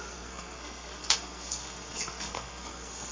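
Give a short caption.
Eating sounds: scattered soft clicks of a spoon against plastic food containers and mouth sounds of eating mung bean porridge.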